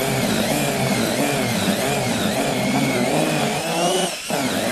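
Cordless drill driving a groundbait whisk through a wet groundbait and leam mix in a plastic bucket. The motor whine wavers up and down in pitch as the load changes, with a brief dip about four seconds in.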